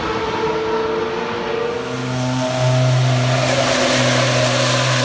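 Formula 1 car engines. First a distant engine note on the track, falling slightly in pitch. Then, about one and a half seconds in, a steady, low engine note starts and holds unchanged: a car running at idle in the pit lane.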